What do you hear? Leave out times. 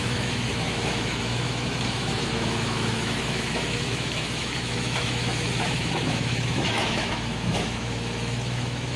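Tata Hitachi mini excavator's diesel engine running steadily under hydraulic load as its arm pushes against the ground, with a few short knocks.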